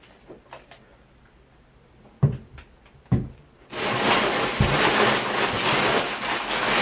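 Two dull knocks about a second apart as a turbocharger is set down on a wooden tabletop, then a steady hissing noise starts abruptly about three and a half seconds in, with one more knock soon after.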